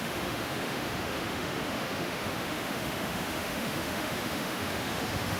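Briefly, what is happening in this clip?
Floodwater pouring over a concrete dam's weir and spillway, a steady rushing roar.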